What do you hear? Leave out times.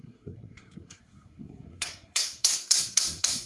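Hammer blows on a sharpened screwdriver bit, driving the bamboo-type (roller) steering bearing cup out of a motorcycle's steering head: sharp metal-on-metal strikes, about fifteen at uneven spacing.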